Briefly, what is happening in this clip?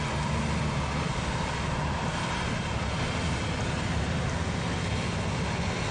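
Steady drone of diesel demolition machinery: a Caterpillar tracked excavator's engine running as it tears at the building.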